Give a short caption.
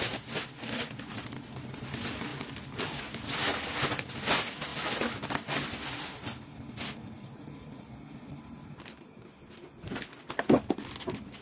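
Hands cleaning fish and shrimp: irregular crinkling, scraping and light tapping of handling noise, with two quieter pauses.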